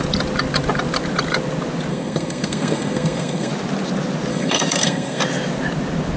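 Scattered small clicks and taps of painting gear being handled, such as brushes and the metal palette box, over a steady outdoor background hiss. A louder quick clatter of several clicks comes about four and a half seconds in.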